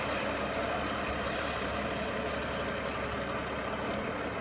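Diesel engine of a heavy semi truck running at low speed as the truck creeps around a tight turn. A short hiss of air brakes comes about one and a half seconds in.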